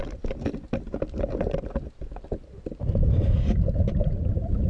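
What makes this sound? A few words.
air bubbles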